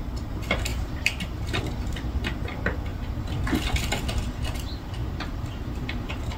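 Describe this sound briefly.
Sparrows feeding at a window, their beaks pecking in irregular light taps and clicks, with a few faint short chirps.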